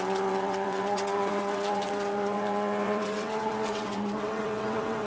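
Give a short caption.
Rally car engine heard from inside the cabin, held at high, fairly steady revs on a fast stretch.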